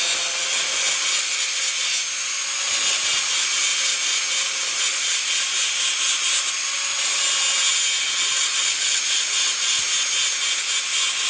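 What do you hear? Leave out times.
Angle grinder disc grinding a rusted ring terminal on a ground wire down to bare metal.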